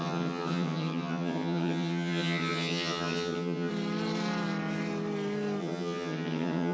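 Several race car engines running hard on an ice track, their pitch rising and falling with shifts and throttle changes.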